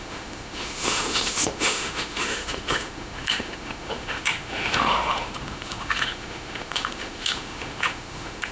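Close-up eating sounds: a person biting and chewing lobster meat, with scattered sharp clicks and short crunchy smacks.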